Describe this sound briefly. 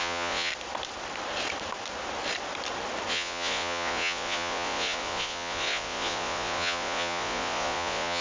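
Blind Horse Knives Pathfinder's Scandi-ground O1 carbon-steel blade shaving curls down a wooden stick to make a feather stick.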